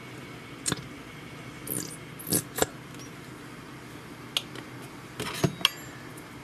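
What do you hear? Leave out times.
A squeeze bottle of honey Dijon mustard squirting onto raw beef: a scattering of short squelches and clicks, about nine in all, spread unevenly.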